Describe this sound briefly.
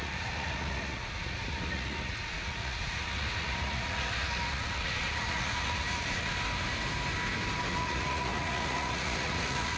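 Boeing 777-200's twin turbofan engines spooling up to takeoff thrust.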